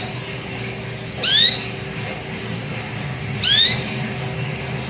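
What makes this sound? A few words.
canary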